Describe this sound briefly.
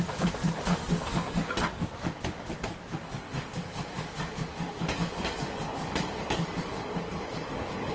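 JNR Class C12 tank steam locomotive C12 66 pulling out.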